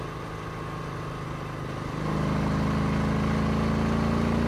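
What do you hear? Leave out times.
Royal Enfield Interceptor 650's parallel-twin engine, fitted with aftermarket exhausts, under way. Its note rises as the rider opens the throttle out of the bends and drops as he eases off, several times over.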